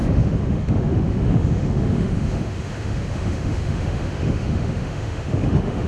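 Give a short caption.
Gusty lodos (southwesterly gale) wind buffeting the microphone over a rough sea, with storm waves churning and breaking against the shore.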